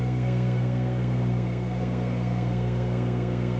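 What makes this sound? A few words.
tractor engine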